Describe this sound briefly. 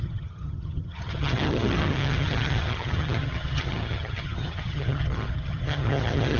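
Wind buffeting the microphone, with a man splashing in shallow water: he wades in.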